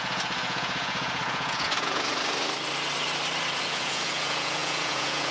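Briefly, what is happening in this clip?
Woodland Mills HM126 bandsaw sawmill's gasoline engine running.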